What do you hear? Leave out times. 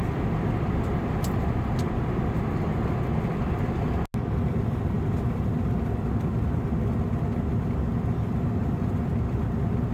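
Steady low rumble and rushing of a jet airliner's cabin in flight: engine and airflow noise heard from a passenger seat.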